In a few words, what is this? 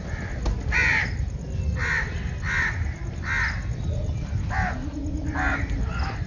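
crow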